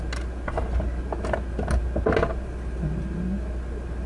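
Scattered small clicks and knocks from an Android TV box being handled while someone feels for the reset button inside its audio/video port. The loudest knock comes just past the middle, and a steady low hum runs underneath.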